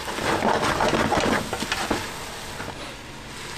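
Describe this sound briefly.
Kitchen food preparation.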